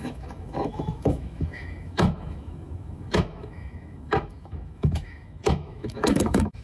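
Sharp metal-on-wood knocks, about one a second with a quick flurry near the end, as the heated Pro-50BK glow-engine case is driven down onto its crankshaft bearings against a wooden chopping board to seat the bearings.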